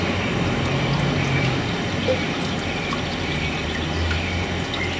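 Outdoor ambience: a steady hiss with a faint low hum under it, and small birds chirping now and then.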